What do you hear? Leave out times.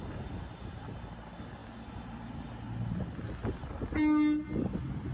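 CrossCountry Voyager diesel multiple unit running into the station, with a low rumble of engines and wheels on the rails.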